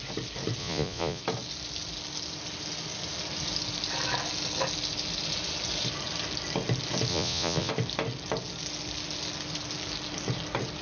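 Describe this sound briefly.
Diced butter sizzling and foaming in a stainless steel sauté pan as it melts and starts toward brown butter (beurre noisette), with a few clicks and knocks as the pan is handled.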